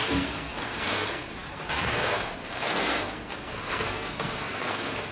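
Plastic packaging rustling and crinkling as a courier mailer bag is opened and a folded item is pulled out of a clear plastic bag, with two louder rustles about one and a half and two and a half seconds in.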